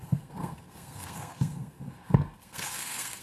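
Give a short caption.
Paper towels rustling and crinkling as they are handled.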